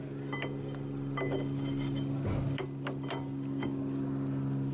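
Light metallic clinks and taps of a brake pad being test-fitted into a front disc brake caliper, about six separate knocks. A steady low hum runs underneath and grows a little louder.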